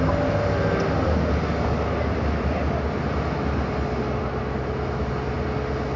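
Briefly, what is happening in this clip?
Diesel engines of heavy earthmoving machinery running steadily.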